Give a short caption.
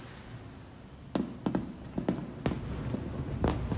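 Aerial firework shells bursting.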